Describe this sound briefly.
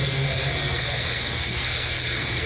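A reining horse loping on soft arena dirt.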